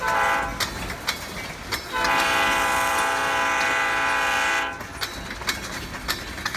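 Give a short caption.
EMD GP38-2 locomotive's diesel engine rumbling past.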